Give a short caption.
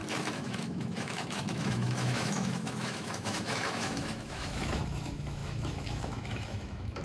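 Plastic courier mailer bag crinkling irregularly as it is handled and pulled open by hand.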